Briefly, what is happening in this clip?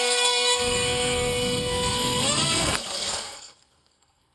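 Bixler model plane's electric pusher motor and propeller throttling up sharply to a steady high whine, with air rushing past.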